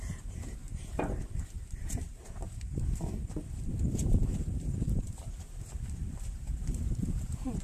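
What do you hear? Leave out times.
Wind buffeting a handheld camera microphone during a walk outdoors, an uneven low rumble, with a few footsteps and handling knocks.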